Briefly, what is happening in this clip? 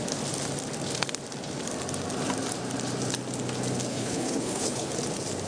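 Wildfire burning through brush and downed logs: a steady hiss of flame with frequent sharp crackles and pops. A steady low hum runs beneath it.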